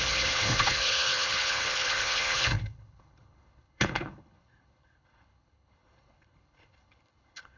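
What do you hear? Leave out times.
Cordless drill, clamped in a vice with its trigger locked on, running steadily with a high whine as it spins a cloth polishing mop against an aluminium motorcycle engine case.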